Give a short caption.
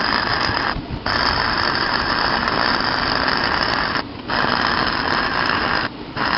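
Electric arc welding on steel.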